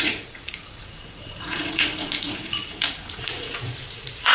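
Chopped nuts frying in a little hot ghee in a small tempering pan: a faint sizzle with scattered small crackles, and one brief louder noise near the end.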